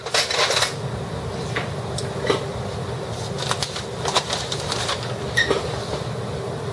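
Scattered light clicks and rustles of small objects being handled, over a steady low hum.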